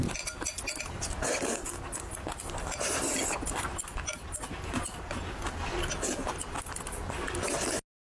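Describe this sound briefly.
Noodles in broth being slurped in repeated long draws, with chopsticks clicking and clinking against a glass bowl.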